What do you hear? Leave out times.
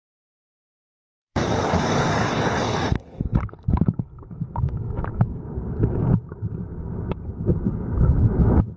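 Water sloshing and gurgling close around an action camera held underwater while a trout is held in the current for release, beginning with a loud rush of water and broken by irregular splashes. After a short silence, a small mountain stream runs steadily.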